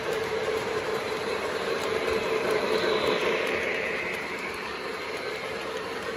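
O gauge model steam locomotive, Southern 4501, and its passenger cars rolling past on the track with a steady hum and wheel rumble. It grows louder about two to three seconds in as the locomotive passes closest, then eases as the cars roll by.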